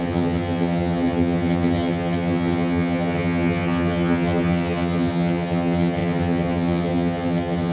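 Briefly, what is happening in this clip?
Water pouring through the open spillway gates of Mettur dam and crashing down over the weir and rocks.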